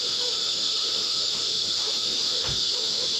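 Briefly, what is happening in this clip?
Steady high-pitched insect chorus, crickets or similar, with no break.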